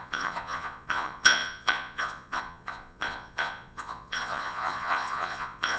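Pestle pounding and grinding sorrel pesto in a mortar: a run of sharp taps, about three a second, each with a slight ring, then two stretches of steady grinding scrapes in the second half, and a few quick taps near the end.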